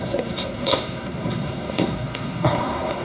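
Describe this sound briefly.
Paper and card handled by hand: light taps and clicks as a die-cut paper band is fitted around a paper-wrapped gift box.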